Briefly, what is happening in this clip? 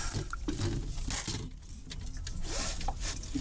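Hook-remover pliers and a metal jig clinking and scraping while a lake trout is unhooked in a landing net on the boat deck: scattered clicks and knocks over a steady low rumble.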